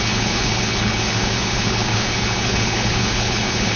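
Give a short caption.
Steady hum and hiss with several fixed tones, unchanging, like machine or electrical noise picked up on a computer microphone.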